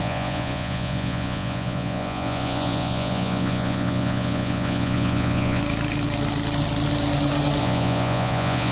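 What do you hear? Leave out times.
Toro TimeMaster 30-inch walk-behind mower's engine running steadily, its pitch holding level throughout.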